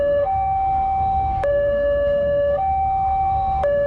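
Two-tone hi-lo siren like an ambulance's, switching back and forth between a lower and a higher note about once a second.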